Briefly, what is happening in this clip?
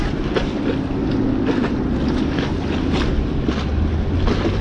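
Wind buffeting the microphone over a steady low hum, with repeated short rustles and scrapes as the magnet-fishing rope is hauled in hand over hand across a wooden railing.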